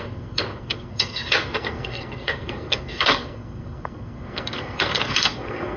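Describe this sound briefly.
Red-handled screwdrivers clicking and clattering against each other and their rack as they are picked through, in irregular sharp clicks.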